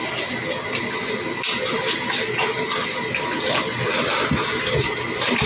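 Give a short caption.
American Staffordshire terrier puppy biting and chewing a watermelon rind: faint, irregular crunches and clicks.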